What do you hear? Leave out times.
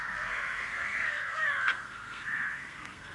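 A flock of crows cawing, many short calls overlapping continuously.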